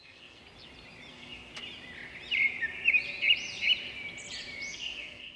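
Birds chirping and singing: many short whistled chirps that fade in, are loudest around the middle, then thin out, over a faint steady hum.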